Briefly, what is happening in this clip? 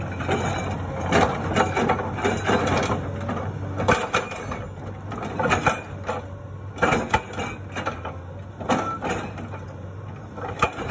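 A Komatsu excavator's hydraulic breaker hammer pounds and cracks rock, with rapid, irregular sharp impacts and crunching stone.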